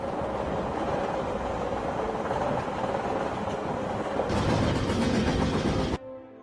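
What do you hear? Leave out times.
Steam train running at speed.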